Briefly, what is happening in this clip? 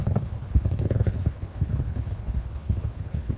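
An orange tabby kitten's paws thudding and scuffing on a tatami mat as it chases and bats a small ball, with irregular soft thuds and light clicks.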